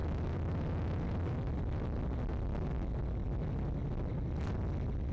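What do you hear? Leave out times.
Yamaha XVS1300 V-twin motorcycle engine running on the move.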